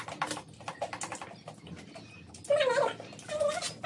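Close mouth sounds of eating pizza: a run of soft wet chewing clicks and smacks. Near the end come two short high-pitched vocal calls whose pitch bends.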